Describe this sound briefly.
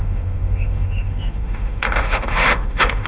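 Ducklings and an adult duck calling in short, scattered bursts.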